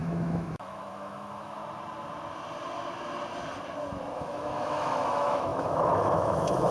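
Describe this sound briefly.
Rally car engines on a gravel stage. One car accelerates away, its engine note climbing and dropping with each gear change as it fades.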